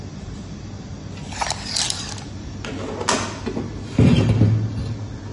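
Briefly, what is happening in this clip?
Crinkling and rustling of a small plastic bag of bolts and washers being handled, in several long stretches. Before that come a few knocks and one louder thump as the steel bracket parts are handled on a wooden table.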